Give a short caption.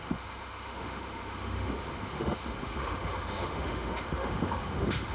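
JCB backhoe loader's diesel engine running steadily as the machine drives forward with its front bucket low.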